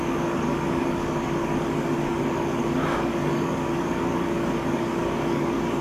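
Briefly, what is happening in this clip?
Air conditioner running in the room: a steady hiss with a low, even hum.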